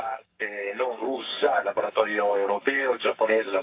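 Speech only: a voice talking over a thin, telephone-like audio link.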